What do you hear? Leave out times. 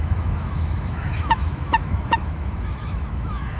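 Common moorhen giving short, sharp calls, about seven of them.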